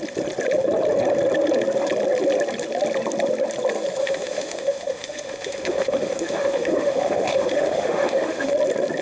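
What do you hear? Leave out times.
Scuba diver breathing through a regulator underwater, in a repeating cycle: a short hiss on each inhale.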